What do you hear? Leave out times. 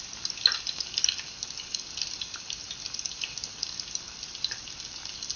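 Kimchi kakiage (tempura fritters) deep-frying in hot oil in a pot.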